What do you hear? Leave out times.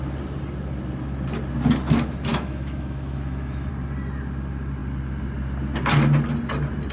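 Takeuchi TB285 tracked excavator's diesel engine running at a steady speed while the boom and bucket are worked. A handful of short, sharp metallic clanks from the arm and machine sound over it.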